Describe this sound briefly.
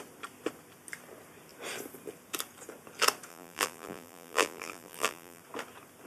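Close-miked chewing and crunching of food.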